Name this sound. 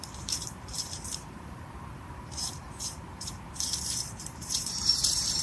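handling noise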